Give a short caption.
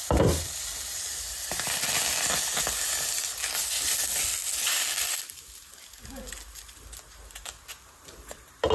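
Banana-leaf fish parcel sizzling in a hot kadai.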